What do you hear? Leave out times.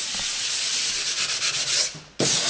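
Hand-sanding dried filler on a plasterboard wall.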